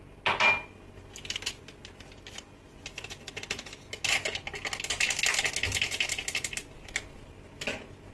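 Small paper sachet of vanilla being torn open and handled over a glass bowl. A sharp clink with a short ring comes about half a second in, then crinkling and crackling, densest around the middle.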